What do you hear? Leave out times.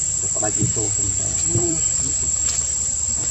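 Steady, high-pitched drone of insects in the forest, one unbroken tone throughout.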